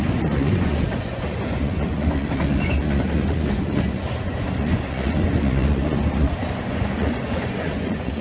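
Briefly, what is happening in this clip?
Diesel freight locomotives pass close with a loud low engine rumble.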